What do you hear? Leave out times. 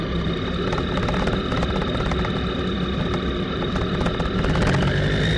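Motorcycle engine running while riding.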